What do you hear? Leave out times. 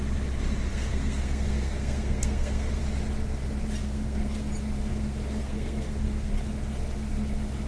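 Mercedes-Benz Actros MP1 2643 truck's diesel engine heard from inside the cab, running at a steady cruise. It makes an even low drone that holds one pitch throughout, with road and cab noise.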